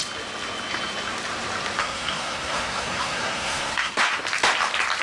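Audience applause as a steady patter, growing denser with louder, sharper claps about four seconds in.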